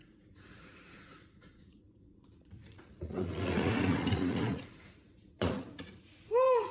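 A ceramic plate dragged across a wooden tabletop, a rough scraping slide lasting about a second and a half, followed by a single sharp knock. A short hummed "mm" from a woman near the end.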